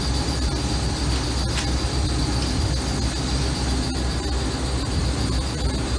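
Steady machine noise with a constant high whine over it, and a faint click about two seconds in.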